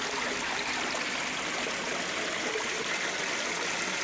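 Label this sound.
fountain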